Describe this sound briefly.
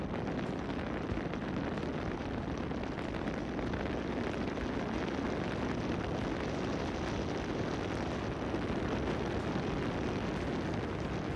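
Steady, loud rushing noise of a moving vehicle, with wind buffeting the microphone.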